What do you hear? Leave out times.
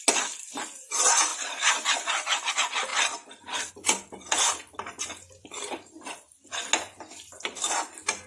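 A spatula scraping and stirring fried onions and spices in a kadai, in quick repeated strokes against the pan.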